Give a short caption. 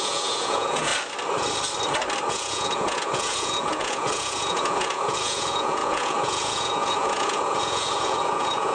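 1905 Reid two-cycle hot-tube oilfield engine being turned over with an air starter.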